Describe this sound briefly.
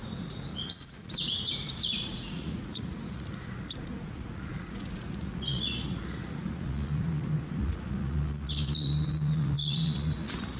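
Birds chirping, many short high calls repeating one after another.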